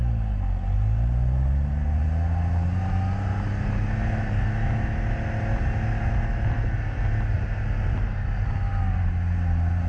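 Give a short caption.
Classic trials car's engine pulling under load up a rough track, heard close from the bonnet.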